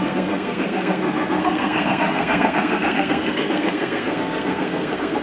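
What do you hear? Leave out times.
Model train, a Mikado steam locomotive pulling passenger cars, rolling past close by: wheels running on the track with light clicking.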